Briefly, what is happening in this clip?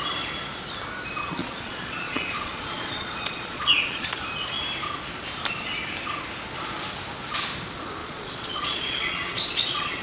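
Forest birds calling and chirping, many short whistled notes overlapping.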